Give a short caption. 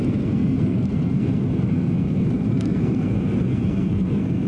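Steady cabin noise inside a Boeing 737-800 descending on approach: a constant low rush of airflow and hum from the CFM56 turbofan engines.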